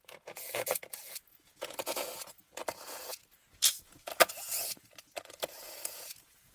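Makita cordless drill-driver backing screws out of metal shelf brackets in several short bursts, with a couple of sharp clicks about three and a half to four and a half seconds in.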